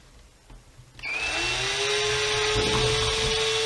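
Cordless drill starting about a second in. Its whine rises briefly, then it runs steadily at a constant speed as it drills through a black plastic disc into a round wooden board.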